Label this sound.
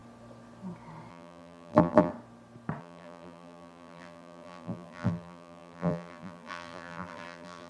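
hammer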